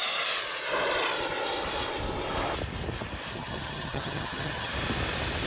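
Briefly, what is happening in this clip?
Miniature jet turbine of a large radio-controlled model jet at full power on its take-off run: a loud rushing whine whose pitch sweeps downward.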